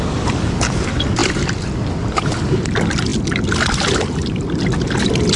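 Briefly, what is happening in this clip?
Surf washing over coastal rocks, a steady rushing rumble with wind buffeting the microphone.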